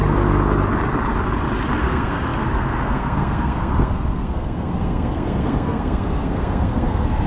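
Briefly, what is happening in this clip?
Road traffic passing close by: car and lorry engines running.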